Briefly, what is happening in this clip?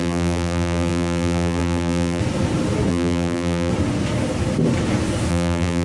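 Long steel spatula knocking and scraping against a large wok as vegetables and noodles are stir-fried: a couple of knocks early on.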